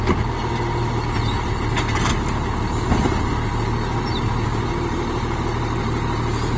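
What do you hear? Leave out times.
Autocar Autoreach automated side-loader garbage truck running, its diesel engine and hydraulic arm working as carts are grabbed and tipped into the hopper.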